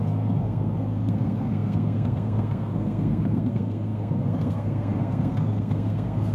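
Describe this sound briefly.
Miniature railway train running steadily along 10¼-inch gauge track, heard from its rear coach: a continuous rumble and rattle of the coaches on the rails with a steady low hum.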